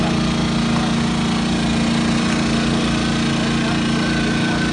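A small engine running steadily at an even idle, a constant low drone with no change in pitch.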